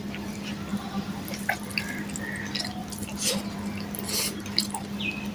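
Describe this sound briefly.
Close-up eating sounds: wet chewing and irregular mouth clicks and smacks as rice and fried hilsa fish are eaten by hand. A steady low hum runs underneath.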